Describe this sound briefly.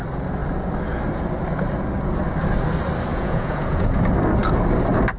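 4x4 jeep engine running under load as the vehicle climbs a steep dirt bank, heard from inside the cabin, with knocks and rattles from the body and loose items.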